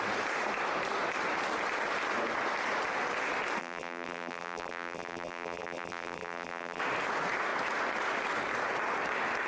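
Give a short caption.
Audience applauding, steady and unbroken, at the close of a piano piece.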